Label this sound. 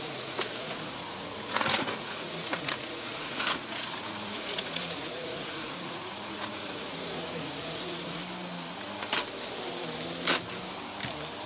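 vacuum cleaner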